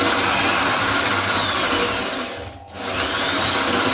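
Corded electric drill running as the bit bores into a wooden board, its motor whine sagging in pitch as the bit bites. Just before three seconds in, the motor winds down briefly, then spins back up before stopping at the end.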